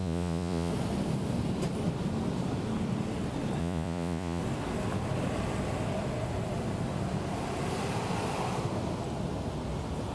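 Steady rumble of heavy vehicles moving close by, growing fuller in the middle range about seven and a half to eight and a half seconds in.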